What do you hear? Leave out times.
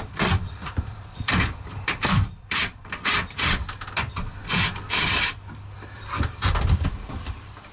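Cordless drill driver running in short bursts as it backs screws out of a shower-door frame, mixed with clicks and knocks of the bit and metal track.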